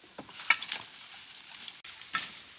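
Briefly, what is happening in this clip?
Dry leaves, twigs and brush crackling and snapping irregularly as a person pushes through forest undergrowth.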